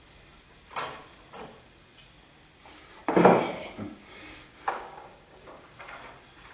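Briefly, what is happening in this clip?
Broken metal pieces of the blown-up piston and connecting rod of an Atlas Copco LE20 compressor pump clinking and clanking as they are pulled from the crankcase and set down on a wooden pallet. Several separate knocks.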